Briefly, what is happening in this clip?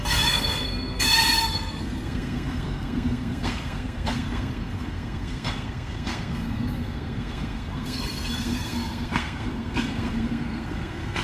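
Passenger train coaches rolling past: a steady low rumble from the wheels on the rails with scattered clicks from the rail joints.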